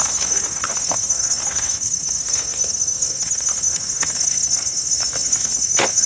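A steady high-pitched chorus of forest insects, with footsteps on the trail; one sharper step or knock about five and a half seconds in.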